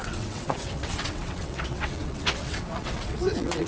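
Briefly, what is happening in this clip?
Sheets of printed paper being handled and rustled, with scattered soft clicks over a steady low background rumble.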